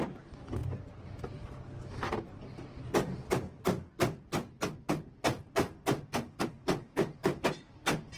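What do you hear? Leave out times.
Hammer blows on truck-cabin sheet metal. A few spaced strikes come first.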